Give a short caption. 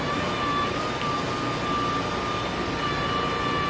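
Heavy trucks hauling concrete bridge girders, their diesel engines running as a steady loud noise with a high, slightly wavering whine.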